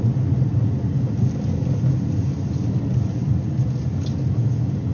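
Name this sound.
car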